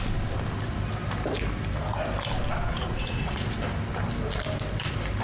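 Close-miked chewing of a mouthful of cheesy pizza, with wet mouth smacks and short sharp clicks, one louder smack about halfway through. Near the end a small paper seasoning sachet is handled.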